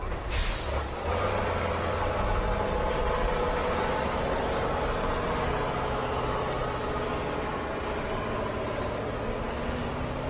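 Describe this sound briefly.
Tatra six-wheel-drive trial truck's engine running hard in deep mud while its engine compartment is on fire and pouring smoke.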